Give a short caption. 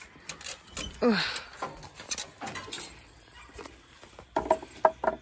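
Steel cattle chute clanking and rattling as its gates and latches are handled.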